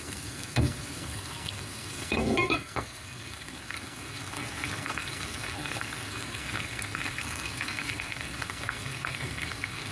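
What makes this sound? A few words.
frying onions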